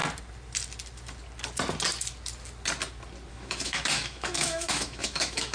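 Wooden toy train and wooden track pieces clicking and clattering as they are handled and pushed along on a play table, in irregular small knocks.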